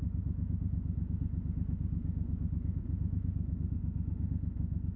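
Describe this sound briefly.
Triumph Scrambler 1200 XC's parallel-twin engine running under way, heard from the rider's seat.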